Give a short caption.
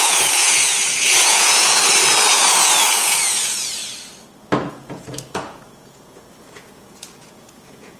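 Chicago Electric power drill with a side handle boring a 3/4-inch hole through the bottom of a plastic pail.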